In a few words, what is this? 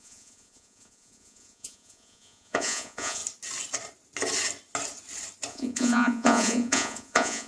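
spatula stirring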